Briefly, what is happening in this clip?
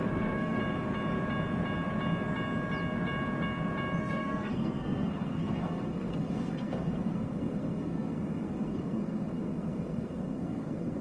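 Freight train rolling away, the steady rumble of its rail cars slowly fading.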